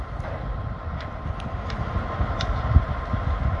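Steady low outdoor rumble, with a few faint clicks and a soft low thump about three seconds in.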